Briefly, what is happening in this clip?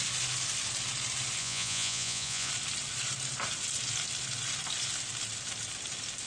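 Batter-coated paneer cubes sizzling in hot oil in a kadai, being shallow-fried until golden. A metal spatula turns them, with a few light taps and scrapes against the pan.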